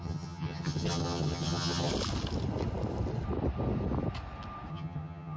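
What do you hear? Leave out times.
Wind buffeting the microphone in a steady low rumble.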